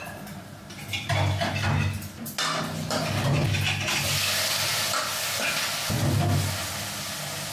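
A metal ladle clinks and scrapes against a steel kadai as food is stirred and turned in hot oil, with the oil sizzling; the sizzle grows loud about halfway through.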